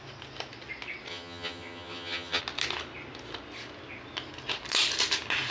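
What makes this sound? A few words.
cardboard packaging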